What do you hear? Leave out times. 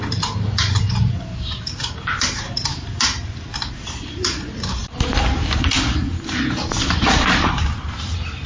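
Irregular light metallic clicks and taps of a small hand tool working a bolt on a motorcycle's footrest bracket, over a faint low hum.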